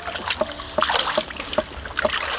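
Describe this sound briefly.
Sea kayak paddled with a double-bladed paddle.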